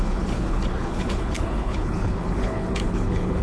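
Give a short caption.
Steady low mechanical hum and rumble with a constant tone, like machinery running, with scattered light clicks over it.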